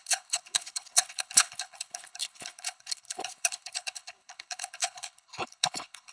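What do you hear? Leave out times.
A small wire whisk beats strawberry puree in a glass bowl, its wires clicking rapidly against the glass.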